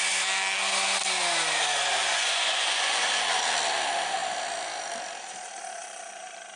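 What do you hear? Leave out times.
Vintage PIFCO 550-watt AC/DC hairdryer running: its brushed motor hums steadily under the rush of blown air.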